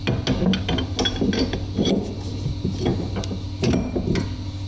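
Metal U-bolt being fitted into a golf cart's upper shock mount on the rear axle, giving irregular clicks, taps and clinks of metal on metal. A steady low hum runs underneath.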